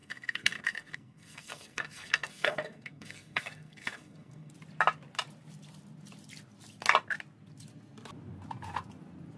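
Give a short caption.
A toothbrush and scouring pad scrubbing plastic motorbike lamp lenses in soapy water.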